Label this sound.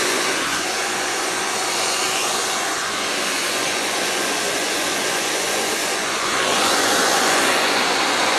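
hair dryer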